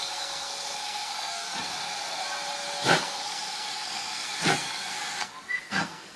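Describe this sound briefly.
GWR tender steam locomotive moving off slowly. Steam hisses steadily.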